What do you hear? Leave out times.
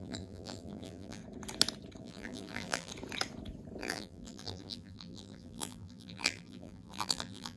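Kittens eating from ceramic bowls close up: steady chewing with many irregular small sharp clicks.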